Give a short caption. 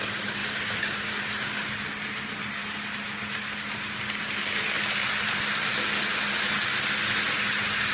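Model trains running on a large layout.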